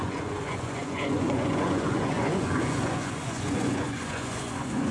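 Stand-up freestyle jet ski engine running hard, with the hiss of water spray. The level sags a little in the middle and picks up again near the end.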